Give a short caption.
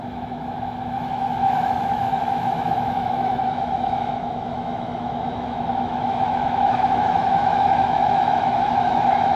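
Doha Metro train running through a tunnel.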